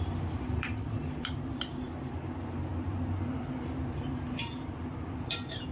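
Stainless-steel slotted spatula clinking against a steel pan and plate while lifting pieces of fried fish: about six sharp, irregularly spaced clinks over a faint steady hum.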